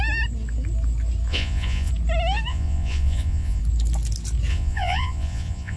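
Baby macaque giving three short, wavering, high-pitched coo calls, about two and a half seconds apart.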